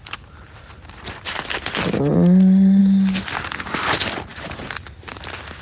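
Bible pages being leafed through: papery rustling with small clicks and crinkles. About one and a half seconds in, a woman's voice gives a drawn-out 'mmm' that rises briefly, then holds level for about a second.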